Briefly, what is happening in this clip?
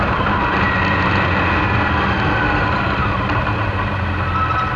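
Motorcycle engine running steadily at road speed, heard from a camera on the bike, under wind and road noise.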